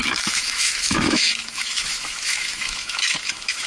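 Deep snow crunching and scraping as a climber plunges gloved hands into it and shifts through it, along with jacket rustle. The loudest scuffs come at the start and about a second in, then fainter ticks and scrapes.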